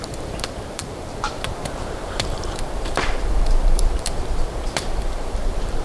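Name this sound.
campfire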